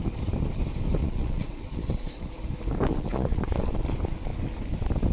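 Strong wind buffeting the microphone over a Land Rover Defender 110's engine running as it takes up the strain of towing a 14-tonne truck on a rope. The rumble gets rougher and louder about three seconds in.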